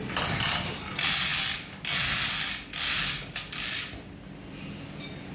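A ratchet clicking in about five short strokes, each about half a second long and close together, from about half a second in to a little past halfway; the third stroke is the loudest.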